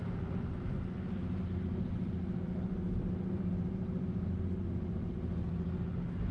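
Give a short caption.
Evinrude E-TEC G2 250 hp two-stroke outboard running at a steady cruising speed, with the rush of water and wind as the boat is under way.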